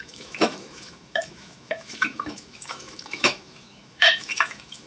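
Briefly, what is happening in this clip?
Wooden spoon stirring a chunky kielbasa, potato and vegetable casserole in a slow-cooker crock: irregular clicks and knocks of the spoon against the crock, with soft wet sounds of the food being turned.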